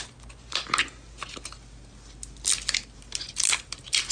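Fingernails picking at and peeling the wrapping off a new roll of washi tape: about six short, sharp crinkling and tearing sounds at irregular intervals.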